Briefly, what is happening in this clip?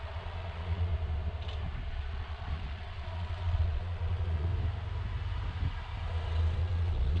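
Rock-crawling 4x4's engine running at low revs as the rig crawls up over boulders: a low, steady rumble that swells and eases a little.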